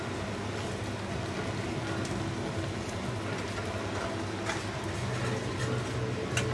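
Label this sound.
room ambience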